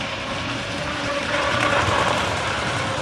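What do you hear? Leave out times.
HO-scale model train running on its track.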